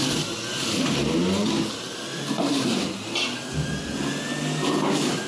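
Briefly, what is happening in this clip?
Small electric juicer running while red carrots are pushed down its feed chute and shredded.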